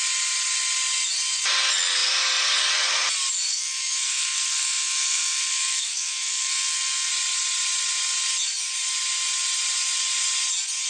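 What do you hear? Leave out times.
A short burst of power-tool noise.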